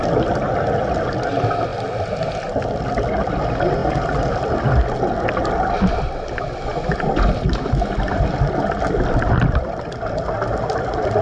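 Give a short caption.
Underwater sound picked up by a diver's camera: a steady rush of water with gurgling bubbles and a few light knocks.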